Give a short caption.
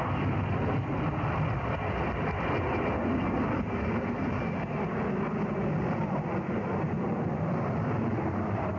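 Beriev A-40 Albatros amphibian's jet engines running at takeoff power, a steady rushing noise that holds for the whole takeoff run and climb-out.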